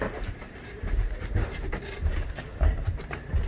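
Footsteps going down a flight of stairs: a series of dull low thuds about every half second to second, with faint handling noise from the camera.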